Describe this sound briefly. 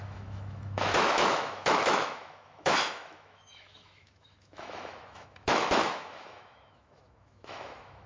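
Handgun shots fired during a timed practical-shooting stage.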